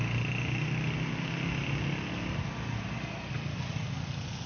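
An engine running steadily, a low hum that eases off about halfway through, over a constant rushing noise.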